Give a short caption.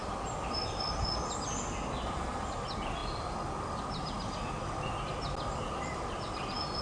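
Insects trilling steadily in a quick even pulse.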